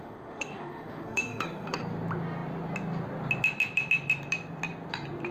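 A spoon stirring liquid in a small drinking glass, clinking against the sides with a short ring. There are a few scattered clinks at first, then a quick run of about six or seven a second some three and a half seconds in, easing off near the end.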